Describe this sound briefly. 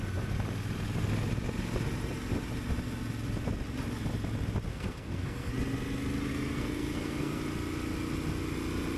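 Yamaha Ténéré 700's 689 cc parallel-twin engine running steadily under way.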